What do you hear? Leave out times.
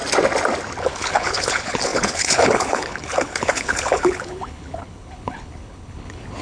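A hooked chain pickerel splashing and thrashing at the water's surface as it is reeled in, in irregular bursts.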